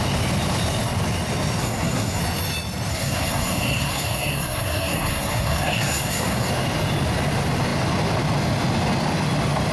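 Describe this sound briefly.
Double-stack intermodal well cars rolling past at speed: a steady rumble of steel wheels on rail.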